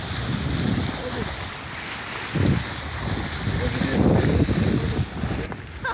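Wind buffeting the microphone over the rush of seawater along a moving boat, growing louder in the second half.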